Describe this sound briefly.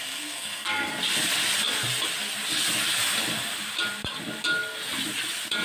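Sauces and onions frying in a hot wok.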